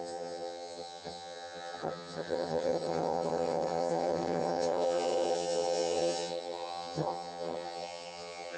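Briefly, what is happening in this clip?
Scuba diver breathing through a regulator underwater.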